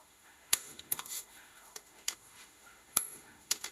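Hand hammer striking a chisel held in tongs, cutting through a steel cleaver blank forged from a chainsaw bar on an anvil: about half a dozen uneven metal-on-metal blows. The loudest comes about three seconds in and rings briefly.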